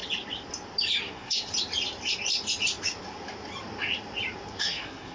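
Pet budgerigars chirping in quick, short, high calls, with a dense run of chirps in the middle and a few more near the end.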